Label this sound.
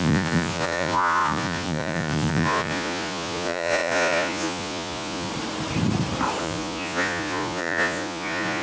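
breathing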